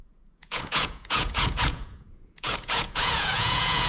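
Milwaukee M18 Fuel impact driver driving a FastenMaster HeadLok structural screw through a mantel bracket and shiplap into the wall framing, without a pilot hole. It starts with several short trigger bursts to get the screw started, then from about three seconds in runs steadily, hammering with a motor whine.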